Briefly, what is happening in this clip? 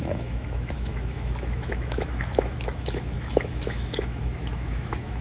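Bernese Mountain Dog puppy working its mouth at a collapsible silicone bowl.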